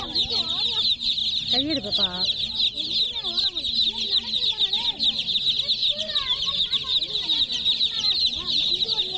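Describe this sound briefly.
A crowd of baby chicks peeping all at once: a dense, unbroken chorus of high-pitched cheeps, with faint voices underneath at times.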